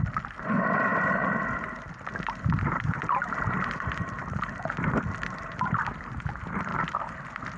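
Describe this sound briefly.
Muffled gurgling and sloshing of water over a camera microphone held underwater while snorkeling, with scattered clicks and bubbling.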